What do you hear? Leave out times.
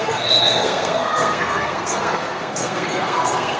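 Hall ambience of a busy wrestling arena: a low murmur of distant voices, scattered knocks and thumps, and a few brief high chirps, about three of them.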